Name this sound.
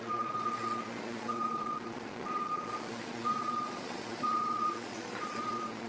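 forklift alarm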